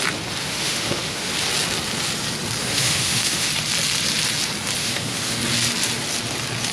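Charcoal fire with freshly added apple and cherry wood chunks burning high in an open grill firebox: a steady crackling hiss with scattered pops.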